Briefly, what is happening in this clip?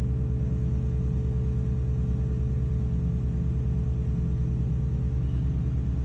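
Tadano 180G-5 crane's diesel engine running steadily, heard from inside the operator's cab as a loud, even low hum with a steady tone above it.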